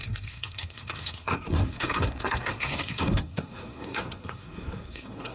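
A bunch of keys jangling on a key ring while a key is worked into a front-door deadbolt to lock it. The jingling and clicking is dense for about three and a half seconds, then thins to a few lighter clicks.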